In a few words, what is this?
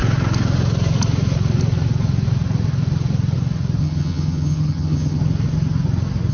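engine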